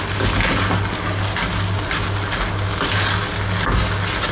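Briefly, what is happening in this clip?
Wooden spoon stirring sliced almonds in a thick, sticky glaze in a stainless steel pot: soft scraping.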